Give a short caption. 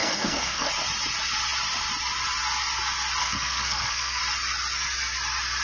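Borewell drilling rig blowing water and rock cuttings out of the well under its discharge hood.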